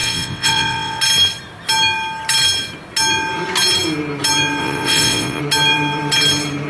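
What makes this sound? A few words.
level crossing bell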